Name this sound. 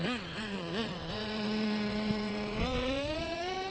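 nitro RC car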